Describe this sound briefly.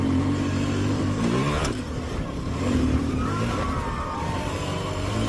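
Motorcycle engines revving.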